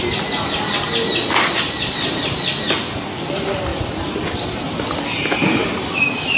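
Rapid, high-pitched pulsed chirping from a small animal, about four chirps a second, for the first three seconds, with a sharp click about one and a half seconds in. Near the end come short high squeaks, the last one falling in pitch.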